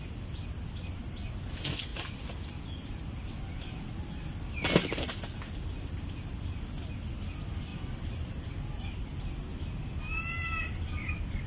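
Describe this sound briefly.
Junglefowl rooster flapping its wings in about seven short, scattered bursts, over a steady high-pitched insect drone.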